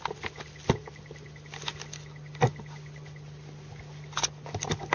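Handling noise close to the camera as it is settled on a tripod: scattered light clicks and knocks, a few at a time, over a steady low hum.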